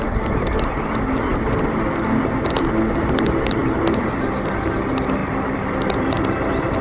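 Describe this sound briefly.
Electric Axial Ryft RC rock bouncer driving over sand: its motor and drivetrain whine, rising and falling in pitch with the throttle, over a dense rumble, with a few sharp ticks.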